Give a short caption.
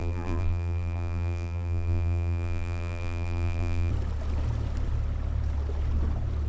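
Small outboard motor on an aluminium fishing boat, running at a low steady pace while trolling, with a steady low hum over an even wash of water and wind noise.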